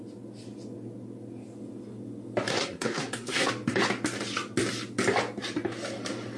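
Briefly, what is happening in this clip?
A spoon scraping and knocking against a plastic mixing bowl in short spells as batter is spooned into paper muffin cups, over a steady low hum.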